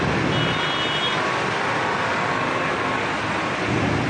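Road traffic at a busy city roundabout: a steady din of vehicle engines, with a brief high-pitched tone about half a second in.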